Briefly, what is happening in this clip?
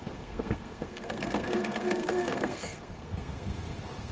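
Sailboat cockpit winch cranked with a winch handle.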